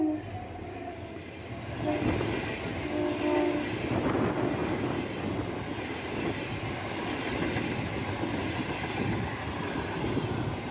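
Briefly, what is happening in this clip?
Diesel locomotive (Materfer MTF 3300) approaching and sounding its multi-note horn.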